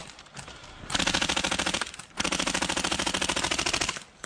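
Airsoft gun firing on full auto in two rapid bursts, the first about a second long and the second nearly two seconds, with a steady mechanical whine under the rapid clicks.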